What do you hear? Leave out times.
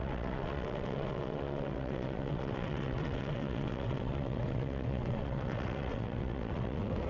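Avro Vulcan bomber's four Rolls-Royce Olympus jet engines during a display pass: loud, steady jet noise that holds without a break.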